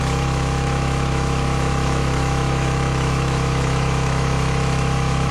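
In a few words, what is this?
log splitter engine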